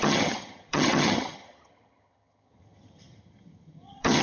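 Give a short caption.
Rifle shots fired in quick succession, each crack trailing off in an echo.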